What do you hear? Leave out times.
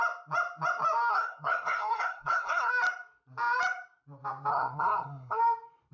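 Short-reed goose call blown in a run of honks and clucks, each note breaking from a low tone up to a higher one.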